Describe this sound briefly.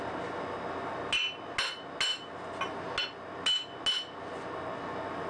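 Hammer blows on the steel head of an axe, driving it back onto its dried-out wooden handle.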